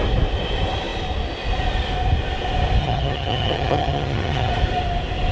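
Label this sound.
freight train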